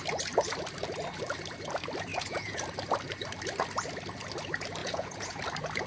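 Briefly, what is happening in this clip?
Water trickling into a swamp-eel tank, with many small, irregular pops and clicks as the eels snap feed pellets from the surface.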